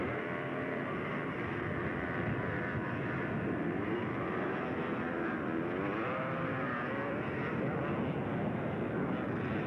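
Engines of racing three-wheeled ATVs running hard and revving up and down as they pass, the pitch rising and falling several times.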